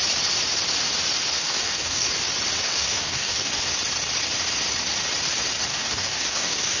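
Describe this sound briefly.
Hand-held concrete cutting saw with a large diamond blade grinding steadily through a concrete slab: a continuous loud, hissing grind with a high whine, unchanged throughout.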